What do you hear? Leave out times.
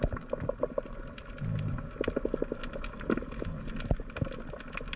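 Underwater reef ambience heard through a camera housing: dense crackling clicks with low knocks and water swishes as the diver moves.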